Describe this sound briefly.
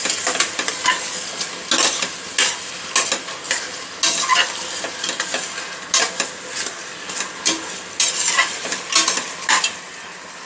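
A metal spatula scraping and knocking against the inside of a stainless-steel pressure cooker as chopped onions are stirred and sautéed in hot oil, with a frying sizzle underneath.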